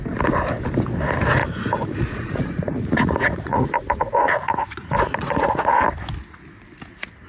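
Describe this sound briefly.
Handling noise.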